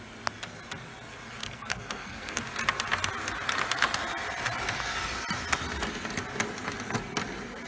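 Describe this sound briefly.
Model freight train rolling on sectional track, its wheels clicking over the rail joints over a steady rolling rumble.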